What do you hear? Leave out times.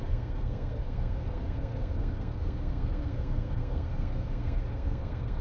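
Steady low drone of running machinery, heaviest in the bass, with a faint steady hum above it: the constant background of a ship's engine room.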